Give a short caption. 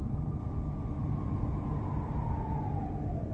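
NASA "space sound" of Saturn's rings, spacecraft data made audible: a steady low rumbling drone with faint held tones.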